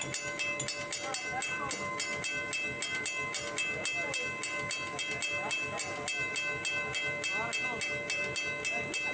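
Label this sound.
crossing bell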